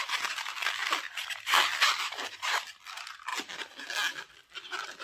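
Latex modelling balloon being handled and twisted by hand, the rubber rubbing and creaking in irregular scratchy bursts.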